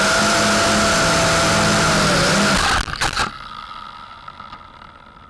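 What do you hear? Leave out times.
Electric motors of a small RC aircraft whining loudly close to its onboard camera, the pitch wavering up and down with the throttle over a rush of wind noise.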